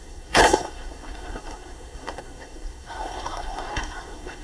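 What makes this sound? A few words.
speargun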